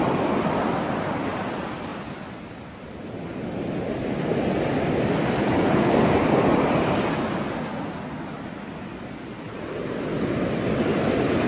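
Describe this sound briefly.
Ocean surf: waves breaking and washing up the beach.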